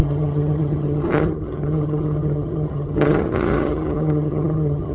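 Pontiac Trans Am's LS1 V8 idling through long-tube headers, a catless single pipe and a chamber muffler out of quad tips, with a throaty, raspy note. It is blipped twice, quick revs about a second in and again about three seconds in, each dropping straight back to idle.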